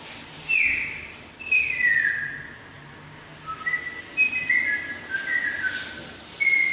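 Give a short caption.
Short, high whistled notes, many sliding quickly downward and a few held steady.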